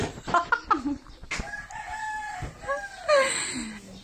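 A rooster crowing once: a long held call that falls in pitch near the end. It follows a few sharp clicks in the first second.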